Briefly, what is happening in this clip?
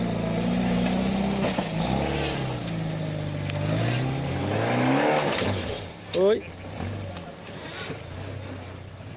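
Engines of off-road trial buggies revving up and down over and over as they are driven hard over obstacles.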